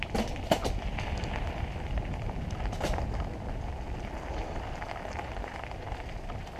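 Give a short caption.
Mountain bike tyres rolling over a dirt forest trail.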